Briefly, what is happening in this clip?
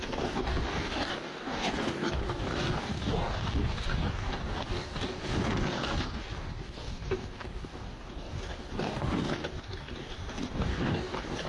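E-mountain bike riding down a wet, muddy, eroded trail: tyres churning through mud and water and the bike rattling and knocking over bumps, with heavy wind rumble on the microphone.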